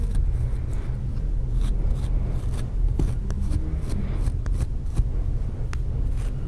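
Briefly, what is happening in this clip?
Fingernails and a plastic fine-tooth comb scratching through short, coiled hair on a flaky, dandruff-covered scalp: many short, irregular dry scratches.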